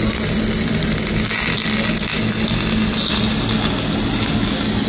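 Cubes of pork belly sizzling in a dry Saladmaster electric skillet with no oil, rendering their own fat. A steady hiss with scattered small pops.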